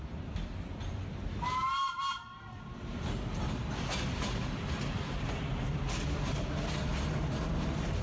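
Vintage Low-V subway train sounds one short horn blast about one and a half seconds in, then runs in and passes close by, its low rumble growing and its wheels clicking over the rail joints.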